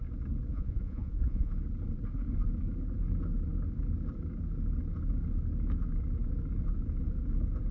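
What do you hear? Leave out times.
Steady low rumble of wind buffeting and road noise on a bicycle-mounted action camera's microphone while riding.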